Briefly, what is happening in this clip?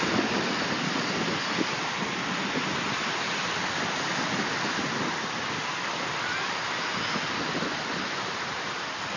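Small Gulf of Mexico waves breaking and washing up the beach, a steady hiss of surf.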